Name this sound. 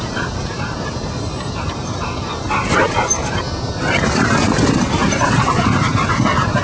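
dog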